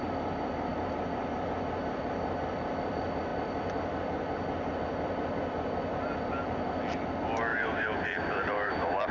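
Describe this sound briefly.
Diesel locomotive idling loudly and steadily close by.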